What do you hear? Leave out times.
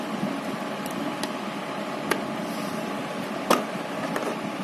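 Steady rushing noise with a few sharp clicks scattered through it.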